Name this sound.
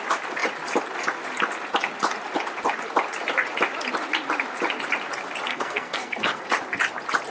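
applause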